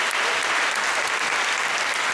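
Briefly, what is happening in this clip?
Auditorium audience applauding.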